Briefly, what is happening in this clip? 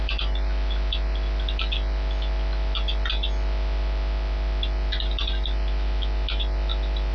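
Computer keyboard keys clicking in short irregular runs as a sentence is typed, over a faint steady electrical hum.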